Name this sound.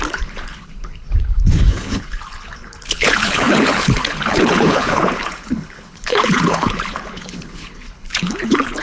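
kayak paddle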